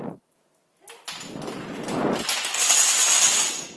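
Wooden Jenga blocks and dominoes toppling in a chain on a hardwood floor. A short clatter breaks off, and about a second in a rapid run of clicks starts up, builds into a dense clatter and dies away near the end as the chain stops short of finishing the course.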